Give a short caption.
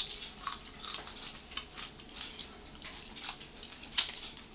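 Close-miked chewing and crunching of fried dried fish (bisugo), with many small crackles and a few sharper crunches, over a steady low hum.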